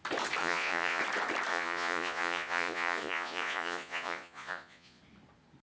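Audience applauding, breaking out suddenly just after the start. It thins to a few scattered claps about four and a half seconds in, and the sound then cuts off.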